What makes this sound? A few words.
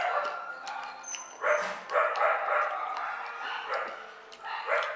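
dog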